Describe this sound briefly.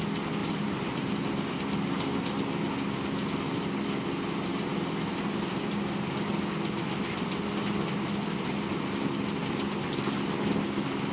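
A steady mechanical hum from a running motor, an even low drone over hiss that does not change, picked up by a security camera's microphone.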